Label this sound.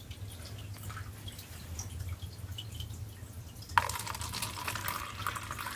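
pouring water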